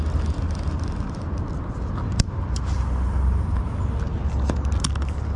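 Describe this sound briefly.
Low rumble of a motor vehicle engine.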